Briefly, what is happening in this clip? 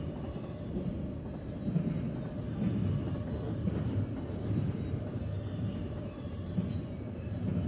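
Double-stack intermodal container cars of a CSX freight train rolling past at speed: a loud, steady rumble with wheels clattering in a repeating rhythm, and sharp high clicks and squeaks from the wheels on the rail.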